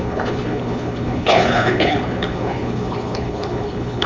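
Low, steady background of a large seated audience of schoolchildren in a gym, with faint stirrings and a steady hum. One short, sharp, noisy burst stands out about one and a half seconds in.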